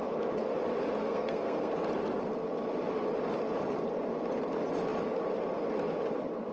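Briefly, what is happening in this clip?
Car driving along a gravel track, heard from inside the cabin: steady tyre and road rumble with scattered clicks of gravel under the tyres and a thin steady whine.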